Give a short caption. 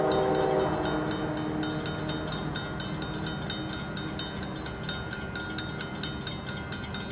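Railroad grade-crossing bell ringing in a steady rhythm.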